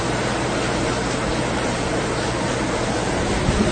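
Steady, even background hiss with a faint low hum. There are a few low bumps near the end.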